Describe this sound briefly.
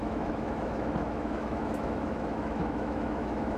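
Diesel locomotive running steadily under power, heard from the train it is hauling: an even engine drone over the rumble of the carriage on the rails, with occasional sharp clicks.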